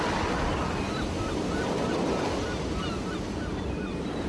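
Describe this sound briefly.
Steady underwater rushing picked up through a dive camera's housing.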